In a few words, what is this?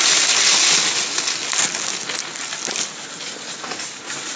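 dry leaves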